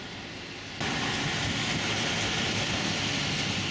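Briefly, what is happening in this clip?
Steady outdoor traffic noise with no distinct events.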